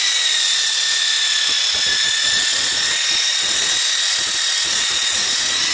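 Handheld electric polisher running steadily, its pad working across a car windscreen to polish out scratches. A steady high motor whine over the rubbing of the pad on the glass, the pitch dipping slightly a second or two in and picking up again near the end.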